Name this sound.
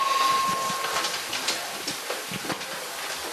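cry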